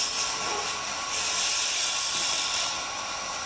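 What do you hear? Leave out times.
Wood lathe running with a steady motor whine while a hand-held chisel cuts into the spinning wooden spindle.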